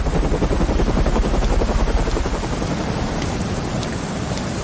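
Helicopter rotor blades chopping in a fast, steady beat. It is loudest about one and a half seconds in and then eases off as the helicopter moves away.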